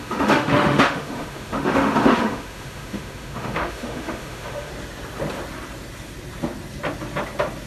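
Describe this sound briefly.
Scattered knocks and clicks of things being handled in a kitchen.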